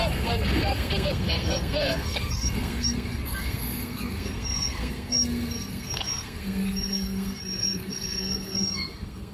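A string of covered hopper cars rolling slowly along a yard track: a steady low rumble, with thin high-pitched wheel squeal coming and going through the second half.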